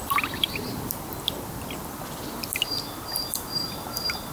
Court-St.-Étienne, Belgique - The river Thyle
The river Thyle, a small quiet place into the forest.
Court-St.-Étienne, Belgium, 17 February 2016, 10:00